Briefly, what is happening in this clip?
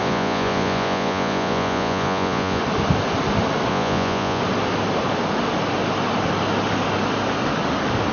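Steady, even rush of river water running over shallow rapids.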